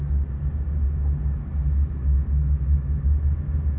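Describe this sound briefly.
A deep, steady low rumble, a dark ambient drone that wavers in level.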